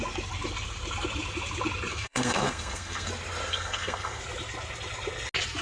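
Water splashing and trickling over a landed carp on a wet unhooking mat, with one short louder burst of noise about two seconds in.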